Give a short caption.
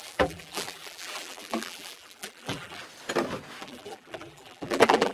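Irregular clicks, knocks and short hissy squirts as a hand spray bottle is worked at the carburettor of a cold, stopped snowmobile engine to prime it.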